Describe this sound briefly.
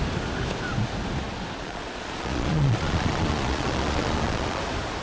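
Surf washing over a shallow sandy beach.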